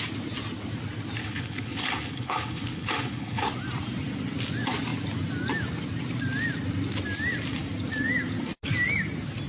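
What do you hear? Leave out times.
Small open fire of twigs and burning feathers crackling, with a few sharp pops.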